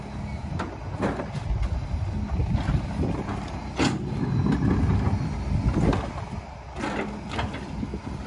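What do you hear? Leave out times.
Split-body rear-loader garbage truck.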